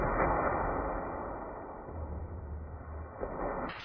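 Steady outdoor background hiss that starts abruptly and slowly fades, with no distinct impact of the bottles heard. Right at the end it gives way to a brighter hiss.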